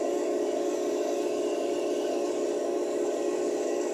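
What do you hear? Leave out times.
Simulated tank engine sound from the Torro Leopard 2A6 RC model's onboard sound unit, played through its small speaker: a steady running drone.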